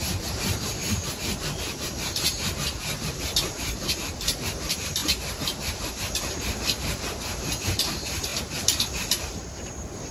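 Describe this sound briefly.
Crickets and other insects chirping, a faint high trill that goes on throughout.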